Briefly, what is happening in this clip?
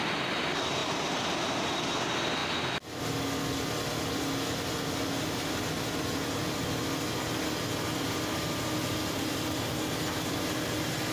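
Fish-processing plant machinery running steadily.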